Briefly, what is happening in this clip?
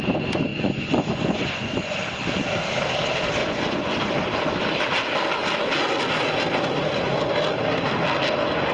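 F-15 fighter jet's twin turbofan engines passing low, a loud, steady jet noise that fills the whole stretch.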